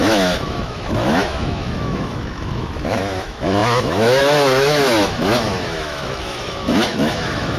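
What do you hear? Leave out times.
Two-stroke 250 cc dirt bike engine, heard from the rider's helmet camera, revving up and down again and again as the bike is ridden hard, with short breaks between the pulls.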